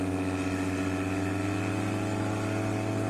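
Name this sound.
fire pump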